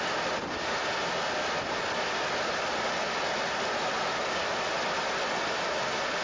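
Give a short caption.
Kubota DR575 five-row combine harvester running under load while cutting and threshing rice: a loud, steady machine noise of the engine and working parts, with a few brief dips.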